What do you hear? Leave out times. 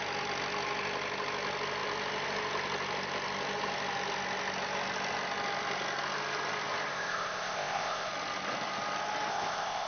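Massey Ferguson 185 tractor's four-cylinder diesel engine running steadily under load as it drives a rotary tiller through a flooded rice paddy.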